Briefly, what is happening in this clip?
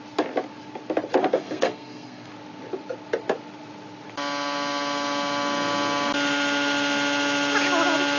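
Wooden drawers sliding and knocking in their pine runners, a few scattered clicks and thumps.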